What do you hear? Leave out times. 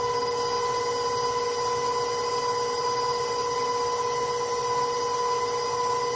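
Electric stand mixer running with its paddle beating peanut butter cookie dough.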